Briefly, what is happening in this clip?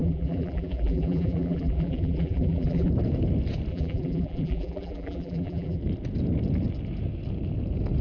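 Mountain bike rolling over a rough dirt and gravel trail: a steady, uneven low rumble from the tyres and frame, with scattered clicks and rattles from the bumps.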